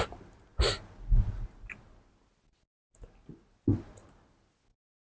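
A man's breaths and small mouth clicks between phrases, picked up close on a clip-on microphone: a handful of short, scattered sounds over about four seconds, then dead silence.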